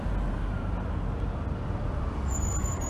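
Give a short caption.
City street ambience: a steady low rumble of traffic.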